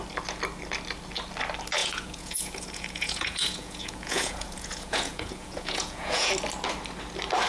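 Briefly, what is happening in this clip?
A person biting into and chewing a baked chicken drumstick, with irregular wet mouth clicks and smacks.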